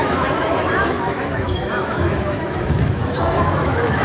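Spectators and players talking in an echoing gymnasium between rallies, with a few low thuds of a volleyball bounced on the hardwood court.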